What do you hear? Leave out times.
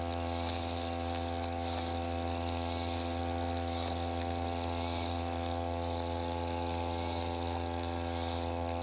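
String trimmer (grass cutter) running at a steady high speed as its line head trims grass, a constant motor drone with no change in pitch.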